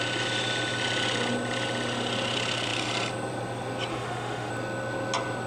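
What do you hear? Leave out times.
Negative rake scraper taking a light finishing cut on a wooden bowl spinning on a wood lathe: a steady scraping hiss of wood shavings coming off. It stops and starts again several times, over a steady low hum that carries on throughout.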